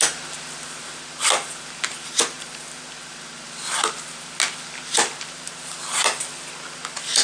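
Tarot cards being slid off the front of a hand-held deck one at a time, each making a short snap or flick, about one a second with irregular gaps.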